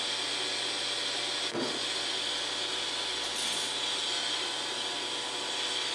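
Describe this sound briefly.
DC TIG welding arc from a Forney Easy Weld 180 ST, hissing steadily with a faint fixed whine while a fillet weld is run on steel plate with filler rod.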